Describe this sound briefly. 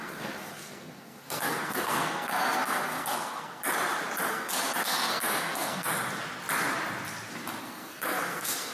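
Table tennis rallies.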